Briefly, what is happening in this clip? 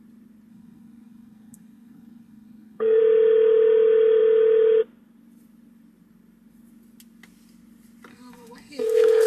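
Telephone ringback tone of an outgoing call.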